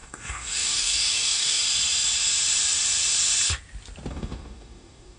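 A long draw on a Rashomon rebuildable dripping atomiser with a single 0.54-ohm, 24-gauge stainless steel coil fired at 45.5 watts: a steady high hiss of air rushing through the open, non-adjustable airflow and the sizzling coil for about three seconds, cutting off abruptly, then a soft exhale.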